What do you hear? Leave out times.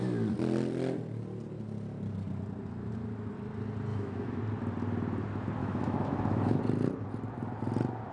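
SSR 125cc big-wheel pit bike's single-cylinder four-stroke engine running and revving, with repeated short bursts of throttle as the clutch is popped for clutch-up wheelies.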